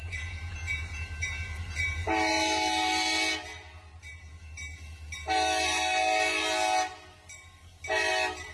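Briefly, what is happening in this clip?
CSX diesel locomotive's multi-chime air horn sounding several blasts in the long, long, short, long grade-crossing signal as the train approaches, over the steady low rumble of its diesel engine.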